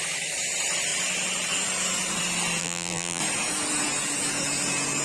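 Handheld angle grinder with a cutting disc running steadily with a constant whine as it cuts through a seized metal screw in a washing machine's plastic body, throwing sparks.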